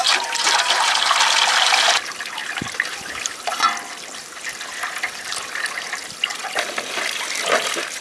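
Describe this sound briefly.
Running water with scattered knocks and clicks.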